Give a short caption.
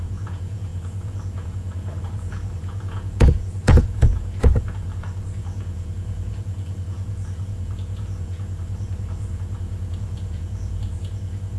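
Computer mouse clicking while beams are selected in a program: a quick double click.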